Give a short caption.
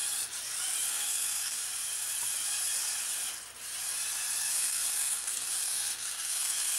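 Battery-powered toy motor and plastic gear train of a motorized building-block spider (Lepin 24010, a Lego Monster Dino clone) running steadily as it walks.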